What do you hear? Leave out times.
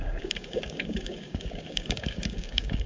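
Underwater sound from a camera submerged on a coral reef.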